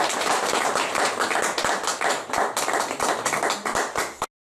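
Audience applauding with many overlapping hand claps, cut off abruptly near the end.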